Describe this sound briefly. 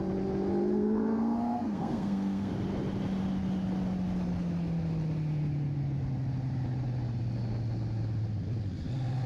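Honda CB650R's inline-four engine under way, heard from the rider's seat. The revs climb and fall over and over as the throttle is opened and closed through the bends.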